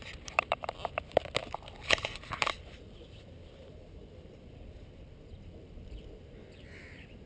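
Camera being handled and repositioned: a quick irregular run of sharp knocks and clicks during the first three seconds, then steady low wind noise on the microphone.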